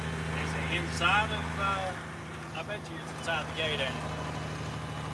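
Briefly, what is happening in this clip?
Heavy diesel semi-truck engine pulling steadily, heard from inside the cab.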